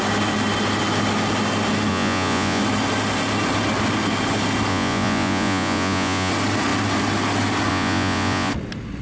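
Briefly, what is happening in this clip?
Hesston 7420 self-propelled forage harvester chopping maize at work: a steady engine drone under a loud hiss from the chopper and blower.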